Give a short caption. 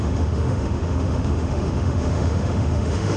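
Winged dirt sprint car's V8 engine running at race speed, heard from an onboard camera.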